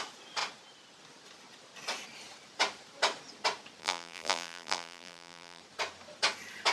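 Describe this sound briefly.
Pencil tracing the outline of a template onto a white sheet.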